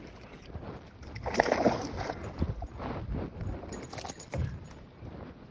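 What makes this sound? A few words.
fish splashing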